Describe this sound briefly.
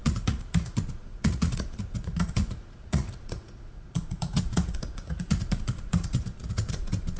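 Typing.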